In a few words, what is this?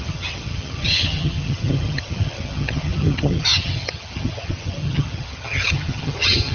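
bird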